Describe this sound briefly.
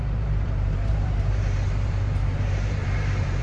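Diesel truck engine running at steady road speed, heard from inside the cab as a constant low drone, with an even hiss of rain and tyres on the wet road over it.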